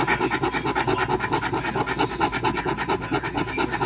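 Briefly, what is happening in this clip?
A coin scratching the coating off a lottery scratch-off ticket.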